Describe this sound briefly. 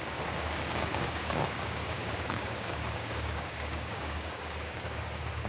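Steady rain from a tropical storm falling on the chicken coop and yard.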